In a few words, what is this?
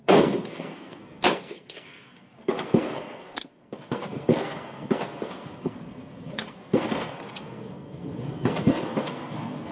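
rifle gunshot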